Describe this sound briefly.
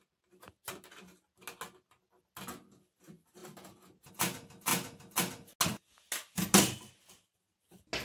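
Steel weld-mesh cage trap being handled, with its sheet-metal trigger plate and wire mesh clicking, clinking and rattling in irregular strokes.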